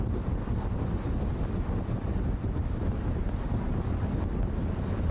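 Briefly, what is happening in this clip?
Steady low wind rumble on the microphone over the road and tyre noise of a moving car in a road tunnel.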